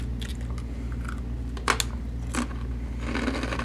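Biting and crunching into a crisp, layered wafer cookie, with two sharp cracks a little past halfway and light crackles of its plastic wrapper around them. A low steady hum sits underneath.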